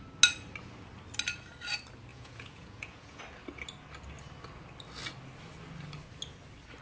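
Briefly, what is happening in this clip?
Metal spoon clinking against a glass bowl while scooping cilok and soup.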